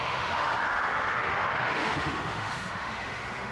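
A vehicle passing by: a rushing noise that builds to a peak about one and a half seconds in and then fades away.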